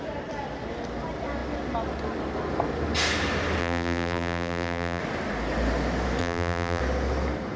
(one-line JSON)
{"title": "budapest, deak ferenc ter m, bus station", "description": "at a city bus station, here fairly quiet with some footsteps and conversation in the background\ninternational city scapes and social ambiences", "latitude": "47.50", "longitude": "19.05", "altitude": "111", "timezone": "Europe/Berlin"}